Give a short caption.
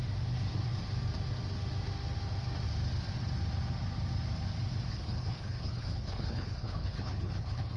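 Diesel-electric locomotives of a slow BNSF freight train passing close by, their engines running with a steady, loud low drone.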